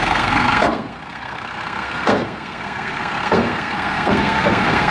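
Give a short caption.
Thaco Forland dump truck's diesel engine running.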